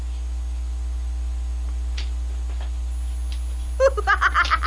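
Steady low electrical mains hum. About four seconds in comes a quick, loud run of about eight short pitched squeaks.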